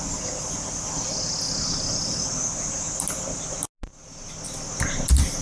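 A steady high-pitched drone sounds in the background over quiet room tone, with a brief dropout to silence about three and a half seconds in and a single thump near the end.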